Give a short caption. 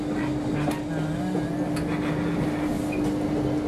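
Cabin noise aboard a ScotRail Class 318 electric multiple unit: a steady hum with one held tone over a rumble, with a few short high squeaks and sharp clicks.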